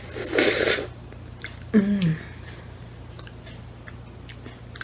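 Close-up eating sounds of a spoonful of coconut frozen dessert: a short sucking slurp about half a second in, a brief falling "mm" hum at about two seconds, then faint wet mouth clicks.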